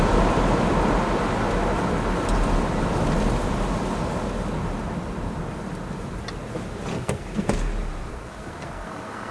We do it every day until it seems we can do it in our sleep. Yet propelling 3,200 lbs of steel down the road at 60 mph is hardly something you'd want the people around you to be doing in their sleep.
Of all the soundscapes I've made, this one is a bit of a cheat. I found that a single commute on an average day is very, very boring (and thank goodness for that). The vast majority of cars on the road today are remarkably quiet and nondescript. It is the rare dumptruck or Harley that is even distinguishable, and they're usually hurtling past you in the next lane rather than waiting patiently to be recorded. So this soundscape was assembled from several trips, with windows up and windows down, on the highways and byways, morning and evening commutes. Several hours of raw tape was edited down to just 27 minutes of "highlights."
And I still didn't capture a single good crash.
Major elements:
* Getting into my truck (Mazda B-2200, 1989, red)
* Opening the garage door
13 September 1999, ~07:00